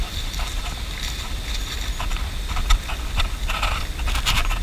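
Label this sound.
footsteps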